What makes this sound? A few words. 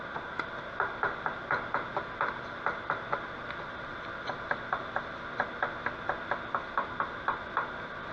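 spatula stirring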